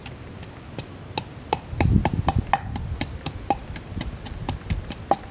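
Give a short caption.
Wooden pestle pounding chilies in a wooden mortar.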